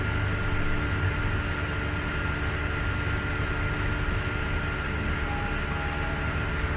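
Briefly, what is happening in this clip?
Steady background noise.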